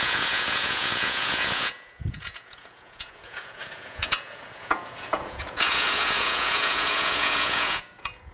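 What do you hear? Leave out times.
Cordless electric ratchet spinning out brake caliper bracket bolts: two long runs.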